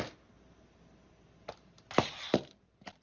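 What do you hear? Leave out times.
About six short, sharp clicks and taps.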